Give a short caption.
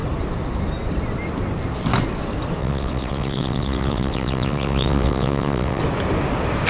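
Outdoor ambience.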